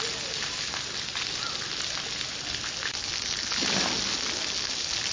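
Water from splash-pad fountain jets spraying and falling onto the wet play surface: a steady hiss that starts and stops abruptly.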